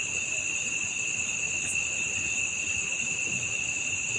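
Crickets trilling steadily, two unbroken high-pitched tones.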